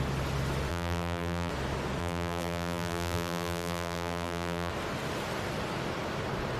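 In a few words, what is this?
ocean waves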